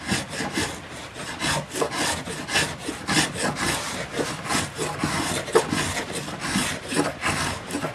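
Axminster Rider 102 apron plane cutting oak in short, quick strokes, each stroke a brief rasping swish as a shaving comes off.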